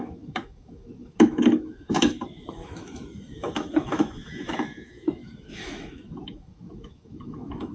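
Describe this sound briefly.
Scattered light clicks and taps of small metal parts being handled as a rear brake cable is loosened at its brake and worked free, with a folding hex-key tool in hand.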